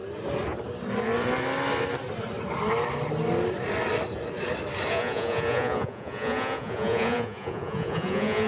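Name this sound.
drift car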